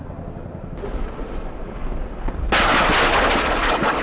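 Low rumble of military helicopters, then, about two-thirds of the way in, a loud sustained burst of rapid automatic gunfire from a live-fire drill.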